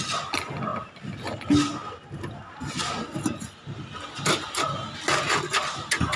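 Irregular metallic clicks and knocks from hand work on a steel-reinforced concrete formwork, heaviest in the second half, over a faint steady high hum.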